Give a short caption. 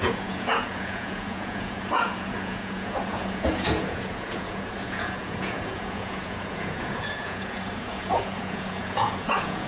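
Macaques moving about a metal wire cage with a water tub: scattered short knocks, rattles and splashes, with short animal calls in between.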